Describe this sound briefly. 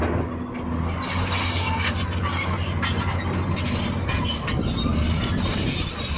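Bulldozer at work: its diesel engine runs with a steady low drone while the steel crawler tracks squeal and clank continuously.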